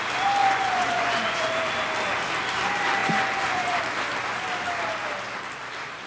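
Theatre audience applauding, with a few long falling whoops over the clapping. The applause fades down near the end.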